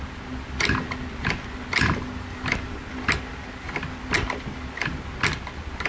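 Irregular metallic clicks and clacks, about one or two a second, as a homemade band brake and the roller chain on a trimmer engine's clutch drum are worked by hand.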